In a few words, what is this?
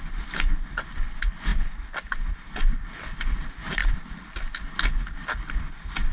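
footsteps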